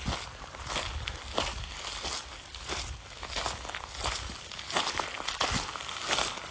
Walking on a back road in rural Vermont.